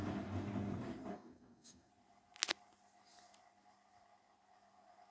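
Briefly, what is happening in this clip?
Castor CX342 front-loading washing machine in its 70° main wash.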